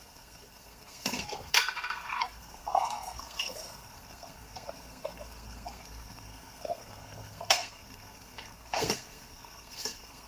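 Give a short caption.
Chicken stew simmering in a frying pan on the stove.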